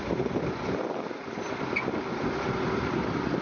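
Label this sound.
dump truck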